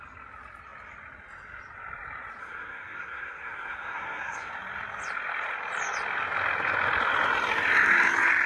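Garden railway model diesel locomotive running along the track towards the microphone, its motor and gears whirring, growing steadily louder until it passes close by near the end.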